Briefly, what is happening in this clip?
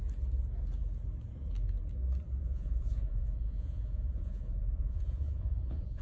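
Cordless drill turning a paddle mixing rod in a pail of thick aerogel insulation coating, its motor running steadily.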